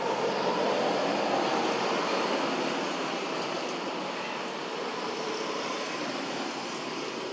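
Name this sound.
vehicle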